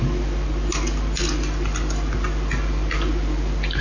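Scattered clicks of a computer keyboard and mouse as code is pasted into an editor: two sharper clicks about one and one and a half seconds in, then a few fainter ones, over a steady low hum.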